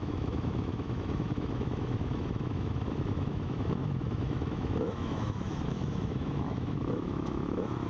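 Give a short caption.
Several motocross dirt bikes idling together at close range, with the nearest engine (the Yamaha carrying the camera) loudest.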